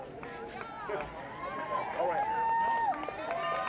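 Indistinct voices of several people talking and calling out in the background, some held and drawn out, with a few faint clicks among them.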